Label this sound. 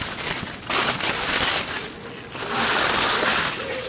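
bush rustling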